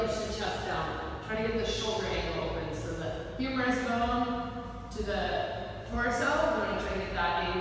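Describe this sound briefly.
Speech only: a voice giving spoken yoga instructions.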